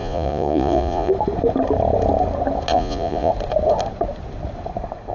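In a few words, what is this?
underwater ambience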